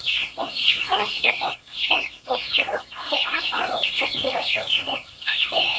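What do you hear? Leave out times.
A flock of chickens: many chicks peeping in a dense, unbroken chorus of short falling chirps, with hens clucking lower underneath.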